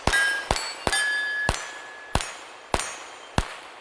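Seven quick shots from a custom-built Ruger Mark IV 22/45 pistol firing CCI Standard Velocity .22 LR, about one every half second. Each shot is followed by the ring of a struck steel plate on a plate rack.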